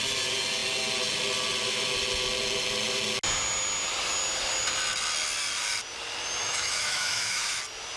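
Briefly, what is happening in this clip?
Corded angle grinder cutting and grinding steel: the motor runs steadily under load over the hiss of the abrasive disc on metal.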